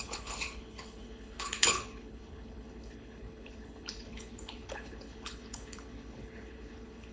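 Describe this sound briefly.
Spice jar and spatula knocking against a pot of beans during seasoning and stirring.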